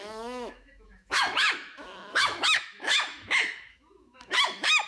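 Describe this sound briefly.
Puppies barking.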